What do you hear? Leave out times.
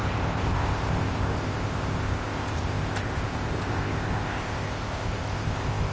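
Car engine and street traffic noise.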